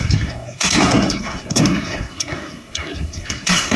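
Aluminium bi-fold glass door panels being pushed shut by hand, with a few sharp clicks and knocks from the panels and their hardware: about half a second in, about one and a half seconds in, and a pair near the end.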